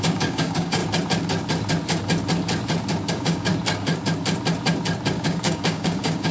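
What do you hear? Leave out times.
CNY portable computerized embroidery machine, covers removed, stitching a test pattern: a steady, rapid rhythmic clatter of needle strokes over the hum of its motor. This is the test run after repair, which the repairer calls an OK result.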